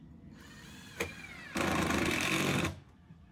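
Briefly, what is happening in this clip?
Handheld power tool triggered in short bursts.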